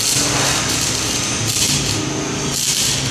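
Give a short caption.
Stick welding arc, powered by lithium batteries through jumper cables, crackling steadily.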